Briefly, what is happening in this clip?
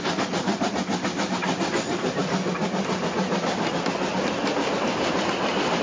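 Victorian Railways G42, a 2-6-0+0-6-2 narrow-gauge Garratt steam locomotive, working hard with a fast, steady run of exhaust beats as it approaches.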